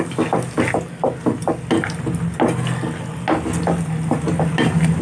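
A spatula stirring thick paneer masala gravy in a non-stick pan, with irregular clicks and scrapes against the pan. A steady low hum runs beneath.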